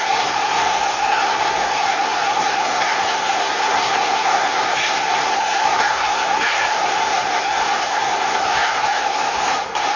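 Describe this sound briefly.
Marching snare drum played solo with sticks: dense rolls and rapid rudiment patterns with a bright, ringing head tone.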